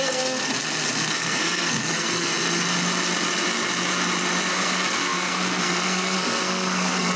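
Countertop blender running at speed, blending ice with watermelon, nectarine and liquid: a steady motor hum beneath loud, even noise.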